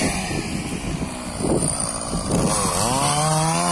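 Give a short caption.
Stihl MS 660 two-stroke chainsaw cutting into a felled poplar trunk, its engine pitch rising and falling as the bar is loaded and eased.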